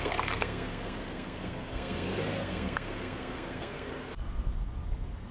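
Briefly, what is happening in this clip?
A car rolling slowly over bell peppers on asphalt: the engine runs with a low rumble under the tyre noise.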